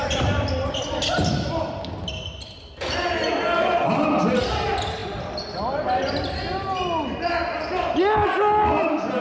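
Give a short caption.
Live basketball game sound in a large, echoing gym: the ball bouncing on the hardwood floor while players shout to each other.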